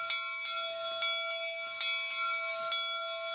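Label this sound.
locomotive bell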